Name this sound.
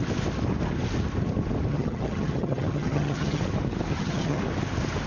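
wind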